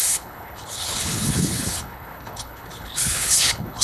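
Aerosol cleaner hissing out of a can's thin extension straw onto a rusty brake drum, in several bursts: a short one at the start, a longer one of about a second, then two short ones near the end.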